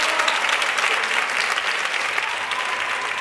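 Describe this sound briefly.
Audience applauding.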